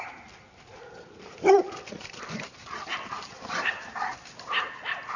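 Chocolate Labrador retriever puppies barking and yipping at play: one loud bark about a third of the way in, then a run of short, high yips.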